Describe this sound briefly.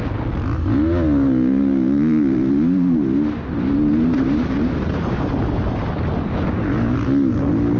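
Dirt bike engine heard from the rider's helmet, its pitch rising and falling constantly as the throttle is worked over a bumpy sand trail.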